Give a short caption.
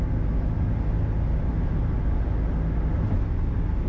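Inside the cabin of a 1978 Datsun 280Z cruising on the highway: its straight-six engine running at an even speed under steady road and tyre noise.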